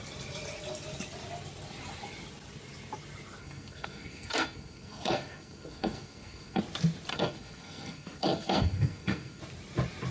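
Boiled lasagna noodles being peeled apart and laid into a metal baking pan: after a few quiet seconds, a string of about eight short, sharp smacks and clicks.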